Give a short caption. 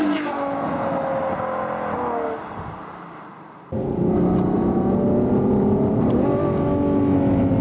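Ferrari FF's V12 engine, heard first as the car passes with the pitch falling away.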